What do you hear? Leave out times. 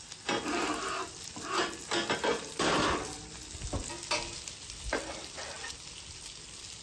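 A metal spatula scraping and tossing green beans on a hot flat-top griddle, with many sharp scrapes and clacks, over a steady sizzle of food frying in oil.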